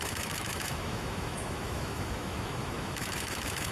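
Two bursts of rapid camera shutter clicks, about a dozen a second from a camera shooting in continuous mode: the first lasts about a second, the second starts about three seconds in.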